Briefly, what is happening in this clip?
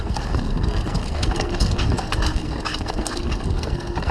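Mountain bike rolling fast down a dirt forest trail: a steady low rumble with frequent rattles and clicks from the bike.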